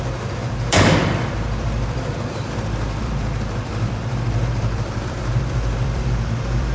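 1972 Chevrolet K5 Blazer's engine idling steadily, with the truck's door slammed shut once about a second in.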